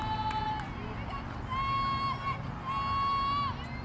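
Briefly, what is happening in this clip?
High-pitched girls' voices calling and chanting drawn-out cheers, one call after another.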